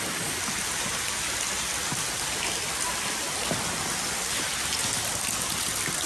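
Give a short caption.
Meltwater dripping from the ice ceiling of a glacier cave into the water below: a steady patter of many drops, with sharper single drips standing out now and then.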